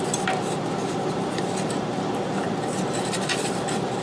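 Wooden cut-out pieces being handled and slid on the scroll saw's metal table: light scraping, with a few soft clicks.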